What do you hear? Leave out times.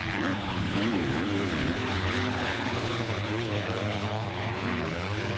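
Several MX2 motocross bikes racing on a sand track, their engines revving up and down as the riders climb and jump the hills, overlapping without a break.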